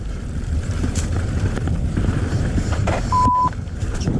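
Mountain bike riding fast down a dirt forest trail: rumbling wind on the microphone, tyre noise and rattling knocks from the bike over the rough ground. About two-thirds through, a short steady beep sounds once.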